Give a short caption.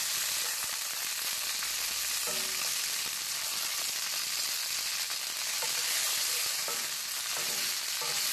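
Sliced bell peppers and onions sizzling in hot oil in a cast-iron skillet, a steady frying hiss, while a wooden spoon stirs them, scraping the pan now and then.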